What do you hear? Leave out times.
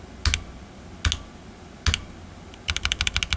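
Keystrokes on a Ducky One 3 Mini 60% mechanical keyboard, a side-by-side sound test of two tactile switches: a Cherry MX Clear and a Pulsar Black Hole.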